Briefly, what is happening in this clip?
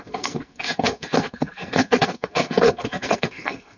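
Scissors cutting through the packing tape on a cardboard shipping box: a run of irregular snips and scrapes, with the cardboard rattling under the blades.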